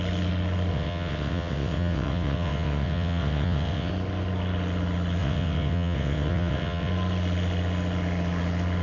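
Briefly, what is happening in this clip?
Antique farm tractor engine running at a steady, unchanging speed, with a deep, even pitch throughout.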